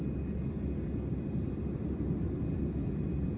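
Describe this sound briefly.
Cabin noise in an Airbus A321 climbing out: a steady rush of airflow and the drone of its CFM56 turbofan engines.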